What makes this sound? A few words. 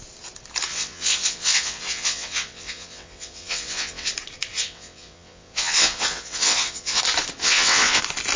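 card pack wrapper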